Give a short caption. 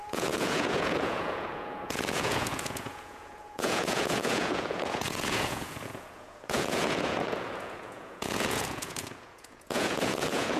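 Star Trade 'Apokalyptische Reiter' firework battery firing in a steady sequence.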